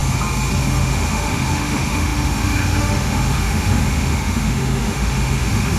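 Petrol cut-off saw cutting into concrete or paving with a steady high-pitched whine, over the low hum of an engine.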